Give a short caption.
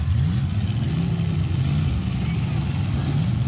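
Several demolition derby cars' engines running and revving at once, their pitches rising and falling over one another in a steady, loud din.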